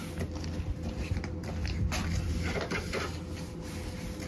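Steady hum of a room heater running, with a few short knocks about two to three seconds in.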